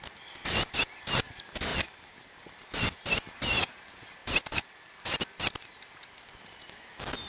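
A string of short, sharp rasping bursts from metalworking tools at the car body, in quick uneven clusters. About seven seconds in, a MIG welder's steady crackling hiss starts as the new rear quarter panel is welded on.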